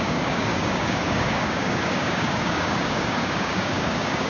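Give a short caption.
Ocean surf on a beach.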